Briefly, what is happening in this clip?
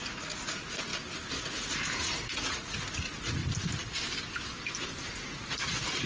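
Gloved hands digging and scraping through wet, waterlogged mud and soil, with irregular wet squelches and many small crackles and clicks of grit and debris.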